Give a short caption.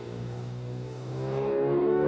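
155 cc pit bike's single-cylinder four-stroke engine heard from the rider's seat. It runs on light throttle.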